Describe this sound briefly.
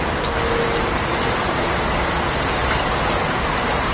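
Steady rain falling, an even hiss with scattered drop ticks.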